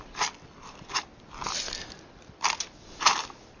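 Potting grit being tipped into the bottom of a cut-down milk carton: a few short crunching clicks and a brief hiss of pouring grit, after a cough at the start.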